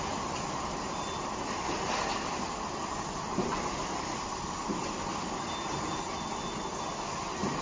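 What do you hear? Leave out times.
Machinery of a rotary goat milking parlour running: a steady rumble and hiss from the turning platform and milking equipment.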